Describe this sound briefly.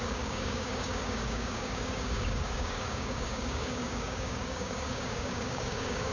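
A honey bee swarm buzzing: a steady, dense hum of thousands of bees in flight around a box they have just been shaken into.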